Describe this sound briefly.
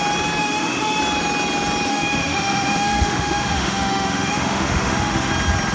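Hydraulic system of an Aichi SH09A truck-mounted aerial lift working the boom down to its stowed position, driven by the idling 4M50 diesel of the Mitsubishi Canter: a steady high whine over the engine.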